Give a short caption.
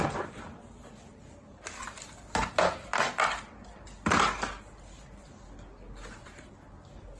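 Plastic flower pots and planter trays knocking and clattering as they are handled, emptied and set down: a string of separate hard knocks.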